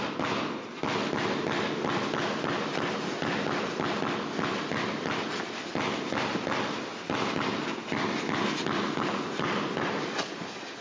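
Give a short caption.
108-shot fireworks cake, a battery of 30 mm shot tubes with mines, firing.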